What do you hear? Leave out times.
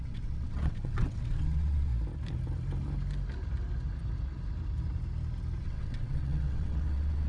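Bond Bug three-wheeler's engine running and revving as the car is driven hard, its pitch rising and falling several times.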